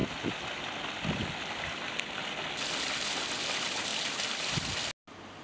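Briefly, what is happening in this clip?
Water spilling from a stone statue's spout and splashing over mossy rocks into a stream: a steady, loud rushing splash.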